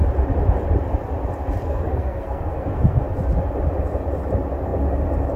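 Freight train of oil tank cars rolling away down the line: a steady low rumble of wheels on rail.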